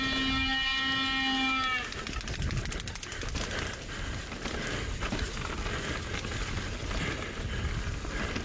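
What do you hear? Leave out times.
Mountain bike ridden down a rough trail, heard from a helmet camera: tyres on dirt and rocks, chain and frame rattling with frequent knocks, and wind on the microphone.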